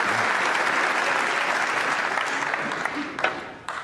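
Arena audience applauding a potted snooker shot, dying away near the end. A few sharp clicks follow in the last second.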